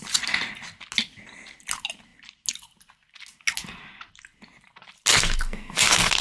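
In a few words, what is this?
candy wrapper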